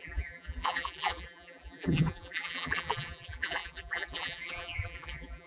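A hooked mandi catfish splashing at the water's surface as it is pulled alongside and lifted out by hand, with water sloshing and dripping. There is a dull thump about two seconds in.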